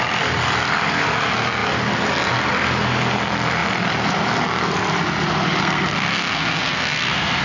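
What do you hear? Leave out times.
Street stock race cars' engines running hard as the field circles the short oval, a loud, steady engine drone with no break.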